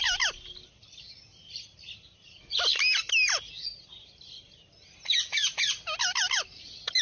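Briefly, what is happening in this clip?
Indian ringneck parakeets calling: loud, shrill, harsh shrieks repeated in quick runs of several notes, in bursts separated by short pauses.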